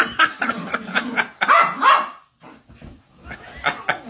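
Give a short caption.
Small dogs barking and yapping.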